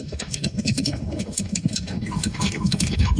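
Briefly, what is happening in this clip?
Goat hair being cut with shears, several goats sheared at once: a fast, irregular run of sharp snipping clicks over a low rumble.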